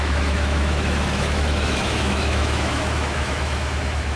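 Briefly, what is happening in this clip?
Road traffic passing on a city street.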